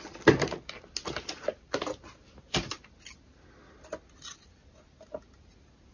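Plastic packaging rustling and thin metal cutting dies clicking lightly as they are handled and set down on a table, a quick run of clicks and rustles in the first half, then a few scattered faint taps.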